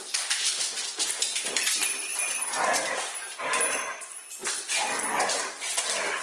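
A dog playing with air-filled latex balloons on a hardwood floor: small dog whines and yips over a run of quick clicks and scuffles as it jumps at and bats the balloons.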